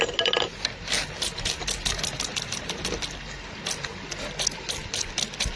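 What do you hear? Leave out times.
Sharp clicks and taps of hard stone and tool against stones while a stone is dug out of wet gravel, often in quick runs of two to four.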